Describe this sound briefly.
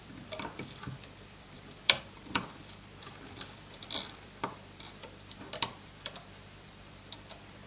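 Light, irregular clicks and taps of a metal loom hook against the plastic pegs of a Rainbow Loom as rubber bands are lifted and looped over.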